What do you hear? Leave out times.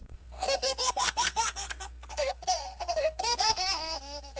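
High-pitched laughter in rapid, repeated bursts, rising and falling, with a steady low hum underneath.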